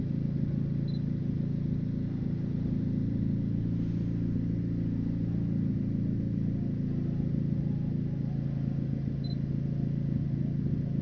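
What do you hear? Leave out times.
A car engine running at a steady speed.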